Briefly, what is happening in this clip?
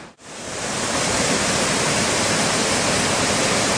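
White water of a fast river running over rapids and a small waterfall: a steady, loud rush.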